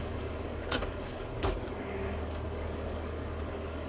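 John Deere 6420 tractor's diesel engine running steadily as the loader grapple is raised toward a fence post, with two sharp clicks about a second in and half a second later.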